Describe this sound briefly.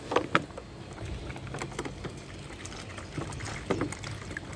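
Water poured from a plastic bottle into a cat's water bowl, amid scattered sharp clicks and crackles from handling the bottle and stepping on dry leaf litter.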